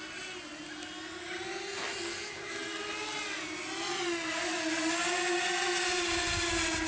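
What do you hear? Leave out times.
Walkera F210 racing quadcopter's brushless motors and propellers buzzing in flight, the pitch wavering up and down with the throttle.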